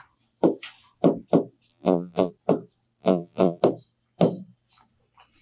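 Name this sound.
chalk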